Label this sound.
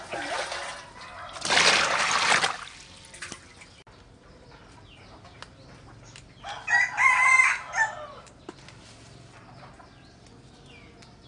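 pouring water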